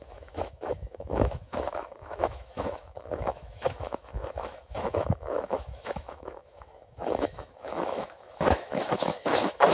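Boots crunching and stamping on packed, groomed snow as a person jumps and steps, about two footfalls a second. The steps grow louder near the end as they come closer.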